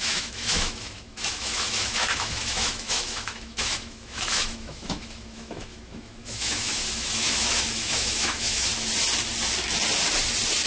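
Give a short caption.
Plastic grocery bags rustling and crinkling in irregular bursts as produce is handled by a gloved hand.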